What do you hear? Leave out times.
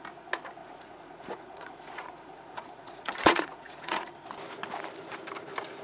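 A small engine running steadily.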